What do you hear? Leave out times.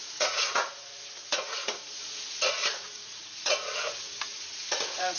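Flat metal spatula scraping and striking an iron tawa (lohi) in quick, repeated strokes, with minced meat sizzling as it fries on the griddle.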